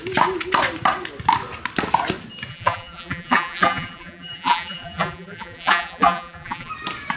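Sharp, rapid slaps of small rubber handballs being struck by gloved hands and hitting the wall, repeating every fraction of a second.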